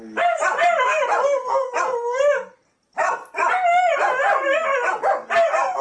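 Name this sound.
dog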